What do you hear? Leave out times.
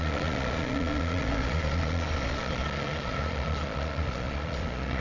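Class 166 diesel multiple unit's underfloor diesel engines running as it departs the station.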